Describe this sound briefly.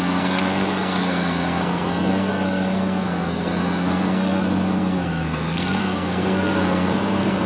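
Tigercat L870C feller buncher's diesel engine and disc saw running steadily.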